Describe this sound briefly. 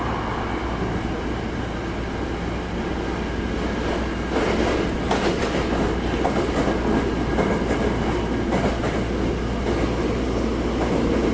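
Hankyu 1000 series electric train running at speed, heard inside the car: a steady wheel-on-rail rumble with irregular short clacks from the track.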